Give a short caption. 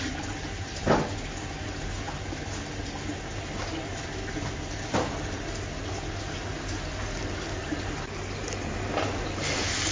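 A steady low hum with occasional soft clicks and taps as hands work potting mix in a small plastic pot.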